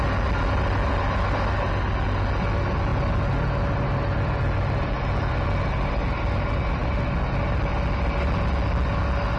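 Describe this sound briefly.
Heavy diesel engine running steadily close by, a loud constant low rumble with a faint higher hum.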